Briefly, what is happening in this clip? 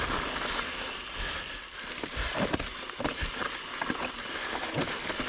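Mountain bike riding down a loose dirt trail: steady tyre noise on the ground, with frequent knocks and rattles from the bike over bumps.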